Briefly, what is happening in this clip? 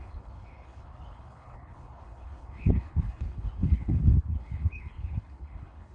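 Small birds chirping over and over around the lake.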